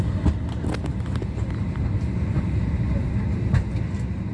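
Steady low rumble inside a Boeing 737-800's passenger cabin, with scattered short clicks and knocks; the sharpest come about half a second in and about three and a half seconds in.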